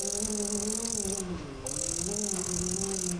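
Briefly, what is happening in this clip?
Phacoemulsification machine's feedback tone: a pitched hum whose pitch rises and falls as the aspiration vacuum builds and releases, with bursts of high hiss switching on and off.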